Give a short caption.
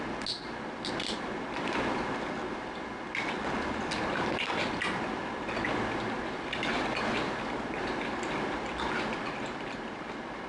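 Close-miked eating sounds: wet chewing and mouth sounds with many scattered sharp clicks and crackles, including the brittle shell of a lychee being cracked and peeled by hand.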